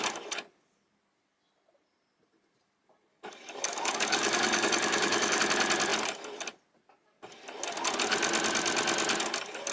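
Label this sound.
sewing machine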